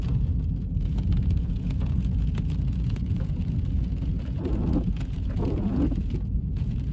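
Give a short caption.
Steady road noise of a car driving in rain, heard from inside the car, with rain hitting the vehicle.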